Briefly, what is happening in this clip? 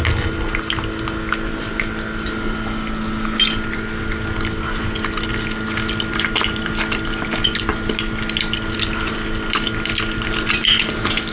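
Cutlery clicking and scraping on dishes, many small clinks over a steady low hum, with a few louder clinks scattered through.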